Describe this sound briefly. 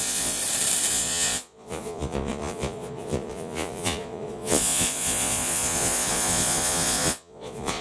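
MIG welding on steel box section.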